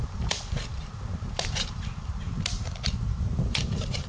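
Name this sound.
clicks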